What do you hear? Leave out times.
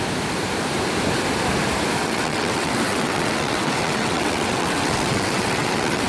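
Steady rush of water overflowing a dam spillway and pouring down its sloping concrete face.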